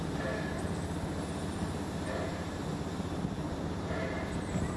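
Steam locomotive E 901 standing with steam hissing from around its cylinders and wheels, over a steady low hum.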